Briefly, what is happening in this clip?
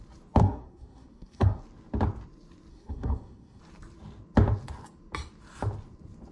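Boiled potato chunks being scooped from a steel pot with a wire skimmer into a stainless steel bowl, with scattered clinks and a scrape.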